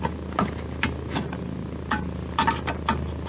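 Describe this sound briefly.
Screwdriver tightening the screws that hold a Briggs & Stratton lawn mower carburetor to its plastic fuel tank: scattered sharp clicks and taps of metal on screws and plastic, over a steady low hum.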